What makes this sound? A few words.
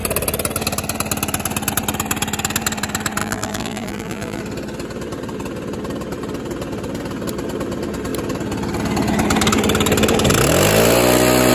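leaf blower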